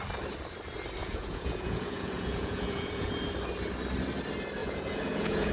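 Distant FS D.245 diesel shunting locomotive's engine running with a steady drone, its pitch dipping slightly near the end.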